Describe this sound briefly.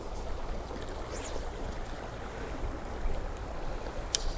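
Steady rush of shallow river current flowing around a wading angler.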